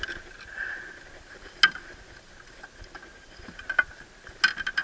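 Scattered sharp knocks and clicks of gear being handled in a small boat, the loudest about two seconds in and a quick cluster near the end.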